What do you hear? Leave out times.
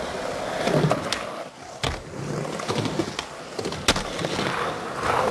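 Skateboard wheels rolling over concrete ramps and bowls, the rolling noise swelling and fading as the rider carves. Several sharp clacks of the board striking the concrete break through it.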